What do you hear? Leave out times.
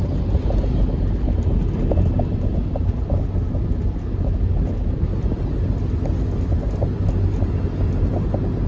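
Vehicle on the move along a city road: a steady low road-and-engine rumble with many short, faint clicks and rattles.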